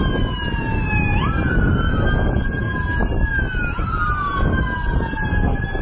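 A siren wailing, its pitch sliding slowly up and down in several overlapping sweeps, over a steady low rumble of wind and passing traffic.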